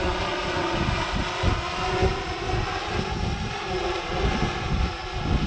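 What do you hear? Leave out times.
Small drone hovering overhead, its propellers giving a steady whine whose pitch wavers and shifts later on as it manoeuvres. Gusty wind rumbles on the microphone.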